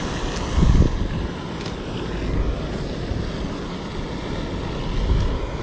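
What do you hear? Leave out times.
Wind blowing across the microphone, a steady rushing noise with a low rumble, broken by a few sharp clicks.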